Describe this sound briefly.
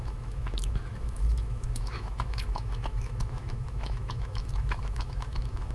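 A person chewing and biting food close to the microphone, with many small wet clicks and crunches, over a steady low hum.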